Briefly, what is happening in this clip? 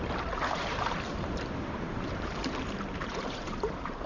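Sea kayak paddling: paddle blades dipping and pulling through the water, with many small irregular splashes and drips over steady water noise around the hull.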